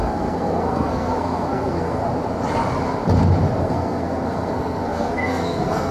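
Steady rumbling background noise of a large indoor hall, with one loud low thump a little over three seconds in.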